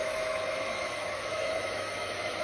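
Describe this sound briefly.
Dyson canister vacuum cleaner running: a steady rushing hum with a whistling tone that shifts in pitch several times as the floor head is worked over the floor and a sheet of paper. A few short knocks come from the floor head and wand being handled.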